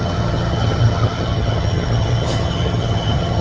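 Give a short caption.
A stationary train's engine running with a steady low hum and a few faint steady higher tones.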